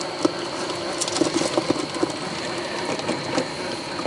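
Traxxas TRX-4 RC rock crawler driving slowly over rock: a steady hum from its electric motor and gears, with irregular clicks and knocks from its tyres and chassis on the stones.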